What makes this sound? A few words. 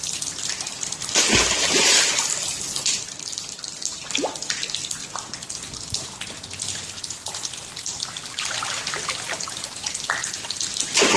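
splash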